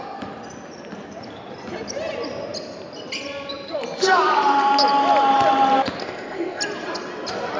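Live game sound from a college basketball game in a large, echoing gym: a basketball bouncing on the hardwood, sneakers squeaking, and voices calling out. About halfway through, a loud held tone with a steady pitch lasts almost two seconds.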